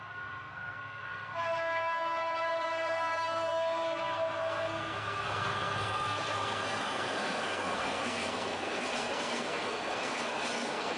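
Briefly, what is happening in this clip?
Horn of an EMD GT22 diesel locomotive hauling a long-distance passenger train. It sounds one long chord early on.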